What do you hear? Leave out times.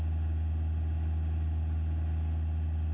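Cessna 172SP's four-cylinder Lycoming IO-360 engine and propeller at steady cruise power, a constant low drone heard inside the cabin.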